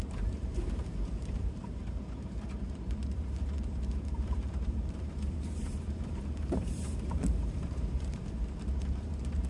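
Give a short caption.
Vehicle driving slowly through floodwater on a road, heard from inside the cabin: a steady low engine and road rumble with water washing under the vehicle.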